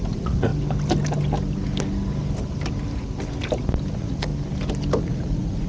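Water lapping and splashing against a sailing kayak's hull as it moves, with scattered small clicks and knocks from the boat's fittings and one sharper knock about three and a half seconds in. A steady low hum runs underneath.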